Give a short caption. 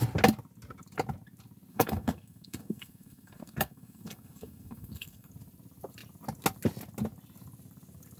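Fishing tackle and line being handled on a boat.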